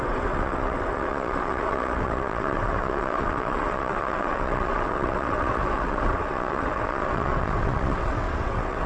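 Steady wind rush buffeting the microphone, with the rolling noise of a fat-tire e-bike on pavement, while riding along a street at speed.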